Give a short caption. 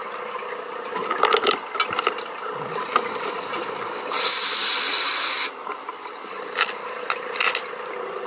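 Scuba diver breathing through a regulator underwater.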